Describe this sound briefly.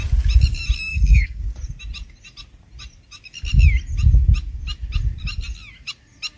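Birds calling in quick runs of short, high notes, over low gusts of wind buffeting the microphone.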